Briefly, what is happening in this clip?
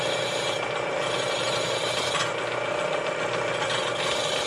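Milling machine cutting into an aluminium VW 113 cylinder head, a steady loud machining noise over a motor hum, recutting the combustion chamber to remove its step for a semi-hemi shape.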